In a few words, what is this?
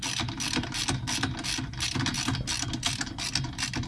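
ratchet wrench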